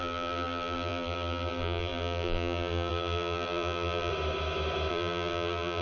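Green Fuel 2000 W modified-sine-wave power inverter running under load with its cooling fans on: a steady electrical hum and whine with a low throb several times a second, and a couple of faint clicks about two seconds in. The owner hears this as clicking and popping he can't place, possibly static, from either the inverter or the new EMI filters.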